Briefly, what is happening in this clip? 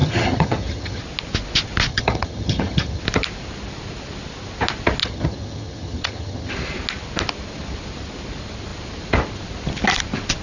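Bull terrier moving about in a wicker dog basket and mouthing a tennis ball.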